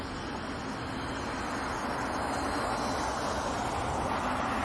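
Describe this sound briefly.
Jet engines of a Qantas Airbus A380 (four Rolls-Royce Trent 900s) running on the runway.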